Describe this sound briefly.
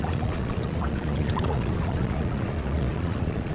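Steady rushing of a shallow stream flowing over stones.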